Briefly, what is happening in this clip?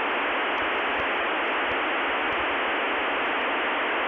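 Steady static hiss with a narrow, telephone-line-like range.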